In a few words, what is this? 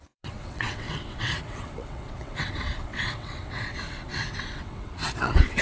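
dog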